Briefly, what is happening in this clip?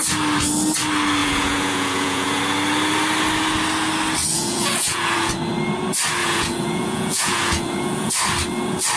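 Zelmer Cobra 2000 Plus canister vacuum cleaner running with a steady motor whine, with many sharp knocks and taps throughout.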